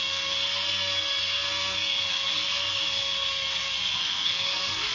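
Electric power tool running steadily with a constant whine as it sands a stainless-steel exhaust pipe with 320-grit paper. This is the first sanding pass before felt polishing, and the friction heats the pipe.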